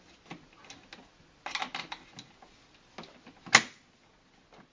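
Plastic clicking and rattling as a clear filter attachment is handled and fitted onto an upright vacuum cleaner's hose wand, with a denser run of clicks about halfway through and one sharp, loud click about three and a half seconds in.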